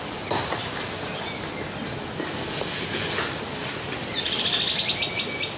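A bird calling in a fast rattling run of quick, high repeated notes for just over a second, starting about four and a half seconds in, over a steady woodland hiss. A single sharp click comes about half a second in.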